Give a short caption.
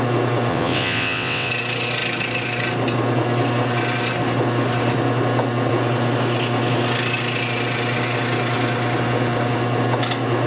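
Homemade wood lathe running with a steady hum while a hand-held turning tool cuts into the inside of a spinning wooden bowl: a continuous hissing, scraping rasp of shavings peeling off, swelling and easing as the cut goes on.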